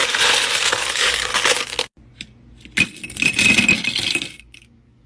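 Tumbled crystal stones clattering against each other as a scoop digs through a bin of them, a dense rattle of many small clicks lasting about three seconds. After a short pause comes a second, shorter clatter of stones with a brief ringing note in it.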